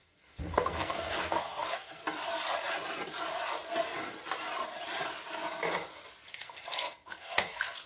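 A ladle stirring kidney beans and whole black lentils with water in a pressure cooker: a continuous scraping with small knocks against the pot, starting about half a second in.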